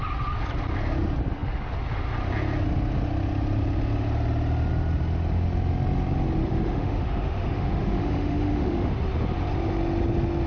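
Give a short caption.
Ural sidecar motorcycle's air-cooled flat-twin engine running on the move, its revs rising and falling repeatedly through the bends, over a steady rush of road and wind noise.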